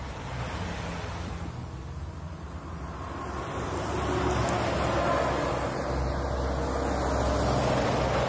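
Road traffic: a car driving off, then vehicles including trucks passing on a main road. It swells louder about halfway through and again near the end.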